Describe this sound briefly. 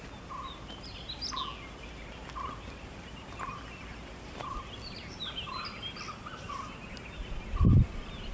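Several birds chirping and calling in short bursts.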